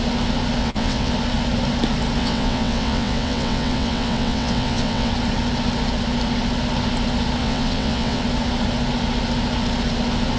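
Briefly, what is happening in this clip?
Camera drone's rotors hovering.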